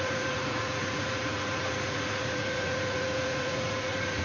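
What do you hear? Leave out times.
Vacuum cleaner running steadily: a constant rush of air under an unchanging motor whine.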